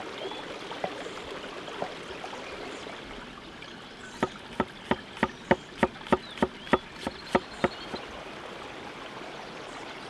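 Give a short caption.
Knife cutting on a wooden cutting board, the large curved blade going through an onion.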